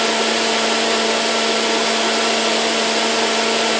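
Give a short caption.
Breville Juice Fountain Elite high-speed centrifugal juicer switched on with a click.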